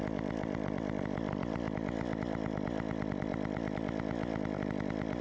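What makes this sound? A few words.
chainsaw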